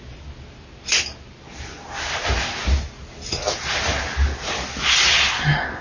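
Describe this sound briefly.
Steel grooming scissors snipping the fur around a dog's paw: a string of short, sharp metallic snips at uneven intervals.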